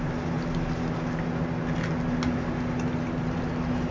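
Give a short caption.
Shiba Inu gnawing on a raw carrot: a few faint, scattered crunches over a steady low hum.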